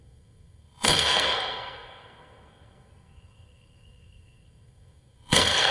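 Two single rifle shots from a Volquartsen VT2 rimfire takedown rifle fired in 17 HMR, about four and a half seconds apart. Each is a sharp crack followed by about a second of echo dying away.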